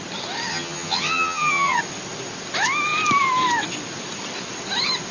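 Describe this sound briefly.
Newborn kittens mewing.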